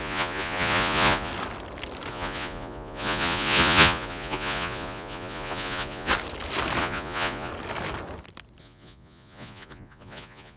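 Green polyethylene tarp crinkling and rustling as it is dragged and pulled off a wooden pole frame. The crinkling is loudest about four seconds in and dies down to a few faint rustles after about eight seconds.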